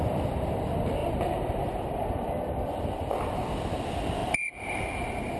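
Steady rushing noise from a helmet-mounted GoPro Hero 2 on a skating ice hockey player: wind over the camera housing mixed with skate blades on the ice. About four and a half seconds in there is a sharp click and a brief dropout, followed by a short steady high tone lasting about a second.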